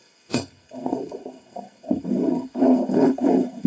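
A single click about half a second in, then a low rubbing rumble as a hand presses and smooths a paint inlay sheet onto a painted wooden box.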